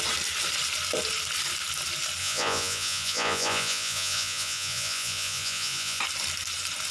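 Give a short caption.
Chopped onions with curry leaves sizzling steadily in hot oil in a metal pot, frying until they turn reddish-brown.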